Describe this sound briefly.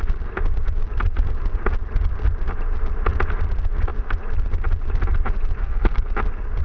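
Mountain bike rolling fast over a loose rocky gravel trail, heard from a helmet camera: tyres crunching and the bike rattling in a dense run of small clicks, over a heavy, steady rumble of wind on the microphone.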